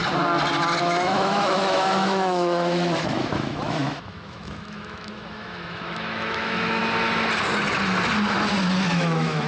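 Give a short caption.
Rally cars passing one after another on a stage, their engines revving hard and falling away repeatedly as they change gear and brake for corners.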